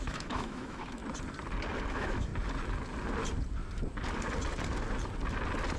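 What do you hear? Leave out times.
Santa Cruz Megatower V2 mountain bike being ridden on a rough trail: tyres rolling over dirt with frequent knocks and rattles, under a steady low rush of wind on the camera microphone.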